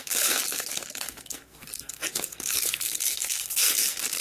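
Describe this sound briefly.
Foil wrappers of Topps Chrome baseball card packs being torn open and crumpled by hand, a run of crinkling and tearing bursts with short pauses between packs.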